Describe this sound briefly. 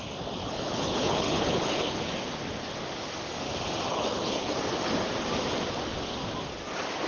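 Ocean surf breaking and washing up onto a sandy beach.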